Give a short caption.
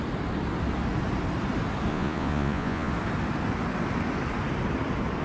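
Stream cascading over rocks in a small waterfall: a steady, unbroken rush of water.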